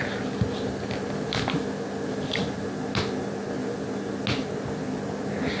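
About six short, sharp clicks, roughly a second apart, from fingers tapping and pressing a Samsung Galaxy S24-series phone's screen and side buttons, over a faint steady hum.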